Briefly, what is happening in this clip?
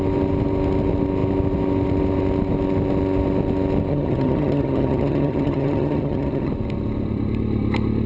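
Motorcycle engine cruising at a steady speed.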